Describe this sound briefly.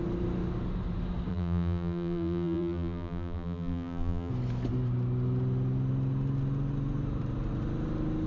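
Volkswagen Mk3 GTI's VR6 engine on the road, its pitch rising and falling with engine speed through the gears.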